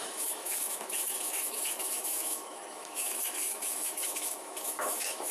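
Felt-tip marker writing on paper flip-chart sheets: a quick run of short, scratchy strokes.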